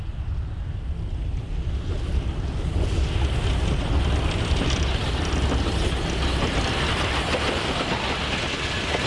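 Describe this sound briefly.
South African Class 19D steam locomotive running past with its passenger train, its working sound and the rumble of wheels on rails continuing throughout.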